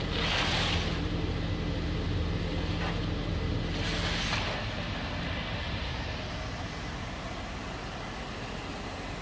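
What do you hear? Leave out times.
2008 Nissan Rogue's 2.5-litre four-cylinder engine idling steadily, heard around the car and close to its tailpipe.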